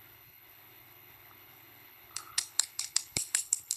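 After about two seconds of quiet, a fast run of sharp little metal clicks, about six a second, from a threaded brass lock cylinder being worked to free a pin stuck in one of its chambers.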